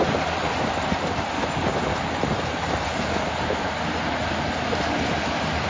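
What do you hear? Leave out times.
Tracked rice combine harvester working in the field: its diesel engine running steadily together with the cutting and threshing machinery, at a constant level.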